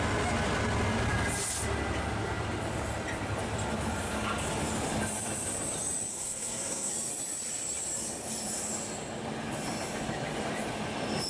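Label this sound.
freight train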